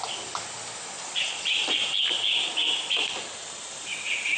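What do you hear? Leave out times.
Outdoor woodland ambience: a few sharp clicks and chips.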